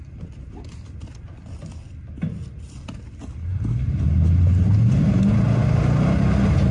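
A vehicle engine revving hard under load during the recovery pull of a Jeep stuck deep in mud. It swells in about three and a half seconds in, its pitch climbing and dropping as the throttle rises and eases.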